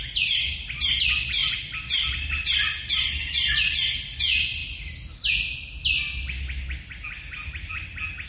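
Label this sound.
bird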